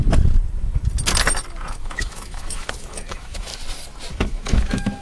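Keys jingling and the rattle and knock of the camera being handled inside a vehicle, over a low rumble, with two brighter bursts of jingling about a second in and near the end. A steady high tone comes in about four and a half seconds in.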